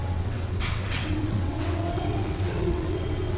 inside the 2nd floor of the takasaki ballet studio. a class of young students rehearsing a chorus with their teacher - background the permanent wind of the aircondition and steps in the floor
international city scapes - social ambiences and topographic field recordings